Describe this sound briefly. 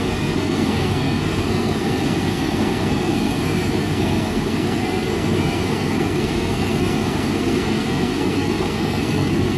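SNCB class 27 electric locomotive standing at the platform with its cooling fans and blowers running.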